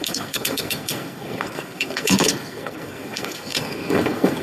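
Small sharp clicks and rattles from handling electrical wires and plastic-insulated bullet connectors: a quick run of about six clicks in the first second, a louder cluster a little past two seconds, and a few more later.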